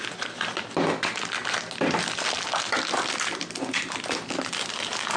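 Hands opening a small cardboard toy blind-pack box and crinkling open the foil-like blind bag inside. It is a dense, irregular run of crackles and rustles.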